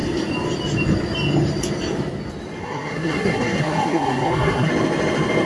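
Steady low rumble of a KRL Commuter Line electric train (ex-JR 205 series) heard from on board, easing briefly about halfway through.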